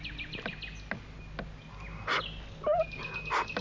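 Mostly quiet, then two short puffs of breath, about two seconds in and just before the end, the second a hard blow into a sleeping dog's ear.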